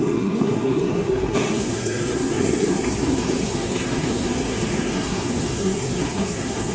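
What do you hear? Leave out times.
PMSK PE-668J-SU woodworking machine running, a steady industrial hum with one constant mid-low tone over an airy hiss of motors and air handling.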